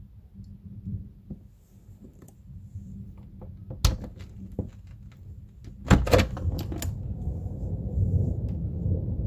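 A few light clicks and taps, one sharp click about three and a half seconds in. About five and a half seconds in, thunder starts with a cluster of sharp cracks and turns into a low, rolling rumble that keeps going.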